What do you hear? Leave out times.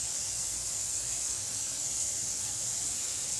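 Bath bomb fizzing as it dissolves in bathwater: a steady hiss that neither builds nor fades.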